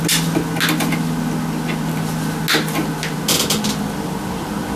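Wire cutters snipping through strands of galvanised chicken wire: a few sharp, separate snips a second or more apart, with a small quick cluster near the end.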